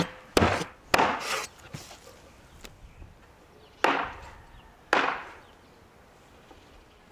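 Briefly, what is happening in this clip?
Heavy cleaver cutting raw lamb and fat on a wooden cutting board: irregular sharp knocks of the blade hitting the board, in short runs with pauses between them.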